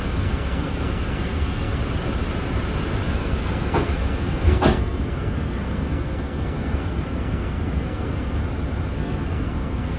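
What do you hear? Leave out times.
Cabin sound inside an Alexander Dennis double-decker bus: the engine runs with a steady low rumble under the hiss of the air conditioning.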